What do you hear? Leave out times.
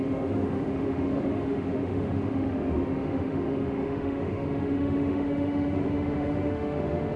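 Road and engine noise heard inside a moving car's cabin: a steady rumble with a hum that rises slowly in pitch.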